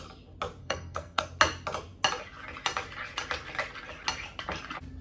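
Metal spoon clinking and scraping against a ceramic bowl in quick, irregular strokes while stirring a thick yogurt-and-mayonnaise dressing. The clinking stops about five seconds in.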